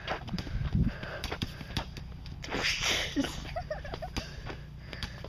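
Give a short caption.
Scattered short, sharp knocks and taps at irregular moments over a steady low rumble.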